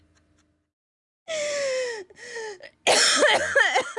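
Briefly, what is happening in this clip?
A woman laughing hard in wheezing, gasping bursts.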